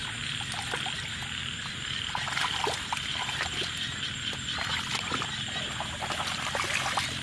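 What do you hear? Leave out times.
Frogs calling in a steady chorus, with irregular splashing and sloshing of muddy water as hands dig in the mud and feet wade through a flooded paddy.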